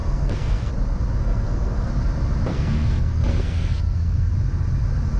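Continental IO-550-B flat-six engine and Hartzell Scimitar propeller running at run-up power, about 1700 RPM, heard inside the cockpit. The propeller is being cycled for the run-up check, and the engine note dips and comes back about halfway through.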